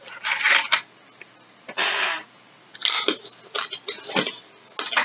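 Chewing crunchy tortilla chips: a few separate crunches and mouth clicks, coming unevenly.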